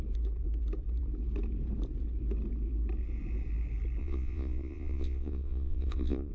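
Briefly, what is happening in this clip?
Wind buffeting the microphone of a camera mounted on a mountain bike in a loud, steady rumble, with scattered clicks and rattles from the bike rolling over gravel.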